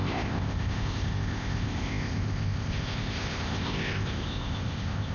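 Street traffic: vehicle engines running and passing as a steady rumble.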